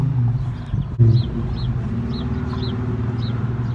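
Small birds chirping, short high chirps repeated two or three times a second, over a steady low hum; a short thump about a second in.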